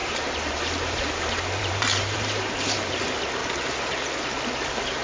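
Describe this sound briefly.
Steel trowel scraping and scooping wet cement mortar and spreading it along a brick course.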